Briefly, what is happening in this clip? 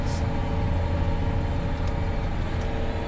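Steady drone of a John Deere 9R 490 articulated tractor heard from inside its cab while it works.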